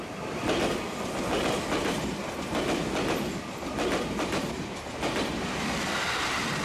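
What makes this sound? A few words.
train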